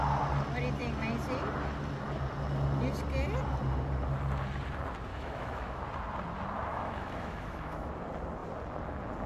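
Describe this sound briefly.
Automatic car wash machinery working on the car, heard from inside the cabin.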